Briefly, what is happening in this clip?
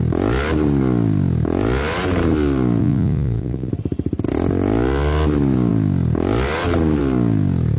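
KTM RC 200 single-cylinder engine being revved hard through a handmade bend pipe and aftermarket exhaust, with the dB killer taken out.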